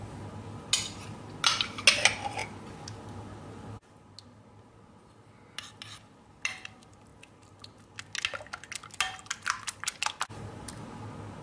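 Metal spoon clinking and scraping against a ceramic bowl while sour cream is spooned into beaten egg and stirred. A cluster of clinks comes about a second in, and a quicker run of taps follows around nine seconds in.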